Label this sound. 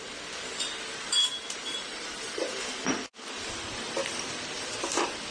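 metal clinking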